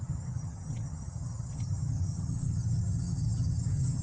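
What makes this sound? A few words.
cicada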